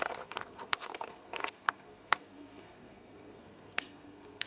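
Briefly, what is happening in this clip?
A Hahn's macaw's beak nibbling and tapping.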